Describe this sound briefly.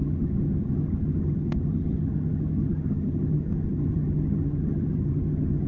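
Cabin noise inside a Boeing 737-800 taxiing: a steady, low rumble from its CFM56-7B engines at taxi power and its wheels rolling over the taxiway, heard from a window seat over the wing.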